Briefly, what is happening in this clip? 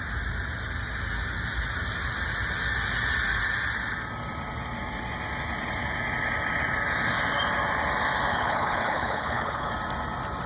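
HO-scale model commuter train running past on the track, its LokSound sound decoder playing a diesel locomotive engine sound over the rolling noise of the wheels. The sound swells and fades as the train comes near and moves away.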